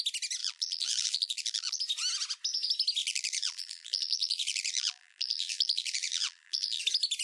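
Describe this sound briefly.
Lesser whistling ducks (belibis) calling.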